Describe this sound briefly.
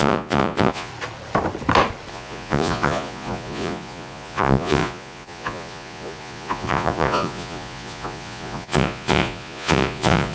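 Wooden chair parts being knocked into their glued joints.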